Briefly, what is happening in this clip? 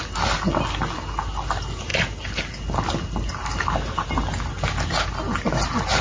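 Two small dogs eating from bowls: quiet, irregular clicking and crunching of chewing and lapping, with small knocks against the bowls.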